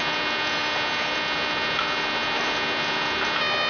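Steady electrical hum with a few faint, light clicks; the hum's tone shifts slightly near the end.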